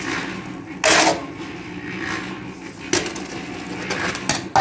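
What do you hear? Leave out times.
Steel spade scraping and scooping wet cement mix in a wheelbarrow and tipping it into a threshold form: a run of scrapes and clinks.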